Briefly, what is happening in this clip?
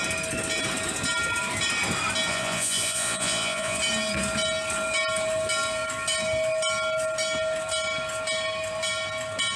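Norfolk & Western 611, a J-class 4-8-4 steam locomotive, moving off: its exhaust beats fall into an even, slow rhythm and fade as it draws away, over a steady high whine.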